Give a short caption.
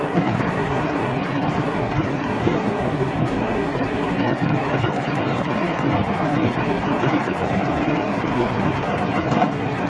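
Steady drone inside a semi-truck's cab at highway speed: the diesel engine running and the tyres hissing on wet pavement.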